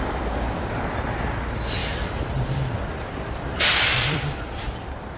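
Road traffic with a dump truck running past as a steady low rumble. A faint hiss comes about one and a half seconds in, and a loud, short air-brake hiss about three and a half seconds in that fades within a second.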